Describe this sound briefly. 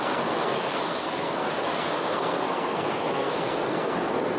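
Shallow mountain stream water rushing and splashing close by, a steady wash of noise.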